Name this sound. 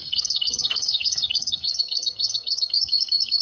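goldfinch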